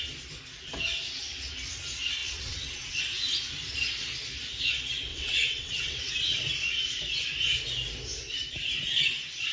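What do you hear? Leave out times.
Budgerigars chattering, with a steady stream of quick chirps and warbles all the way through.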